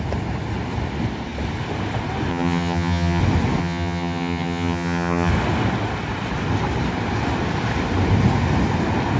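Sea surf breaking and washing up a sandy beach on the incoming tide: a continuous rushing wash that swells louder about three seconds in and again near the end.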